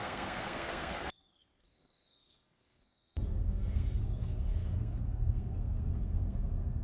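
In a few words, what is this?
stream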